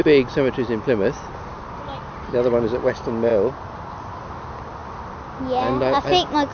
Efford Walk Two: About Effod cemetery - About Effod cemetery
UK, 24 September 2010, ~17:00